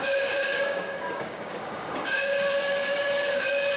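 Narrow-gauge steam locomotive whistle blowing two blasts at one steady pitch, a short one and then a longer one of about two seconds, over a hiss of steam.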